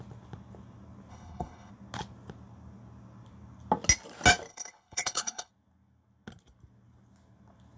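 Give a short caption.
Spoon and fork clinking and scraping against a ceramic bowl and plastic food container while eating rice noodles. The clinks come singly and scattered.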